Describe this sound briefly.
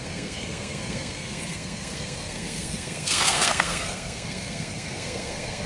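Steady rush of flowing river water at a weir.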